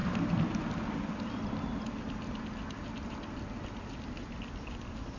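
A mother cat licking and cleaning her newborn kitten: irregular quick, wet clicks and smacks from her tongue and mouth.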